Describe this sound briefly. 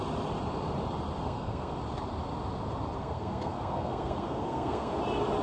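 City street traffic: a steady wash of passing vehicles.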